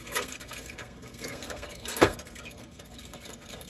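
Quail giving two short, sharp calls, a faint one near the start and a louder one about two seconds in, over a low background.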